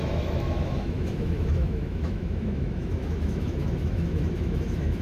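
Steady low rumble of a Scania articulated city bus idling, heard from inside the passenger cabin while the bus stands at a stop, with one brief knock a little under one and a half seconds in.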